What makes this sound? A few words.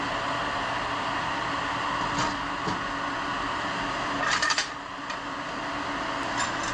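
machinery hum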